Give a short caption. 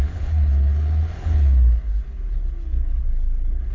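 The Lada Niva Travel's 1.7-litre four-cylinder petrol engine is revved repeatedly while the car stands still, as heard from inside the cabin.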